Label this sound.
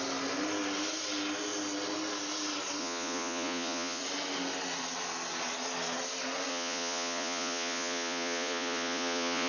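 tractor engine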